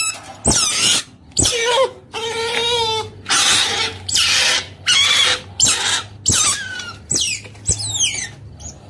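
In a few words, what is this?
otter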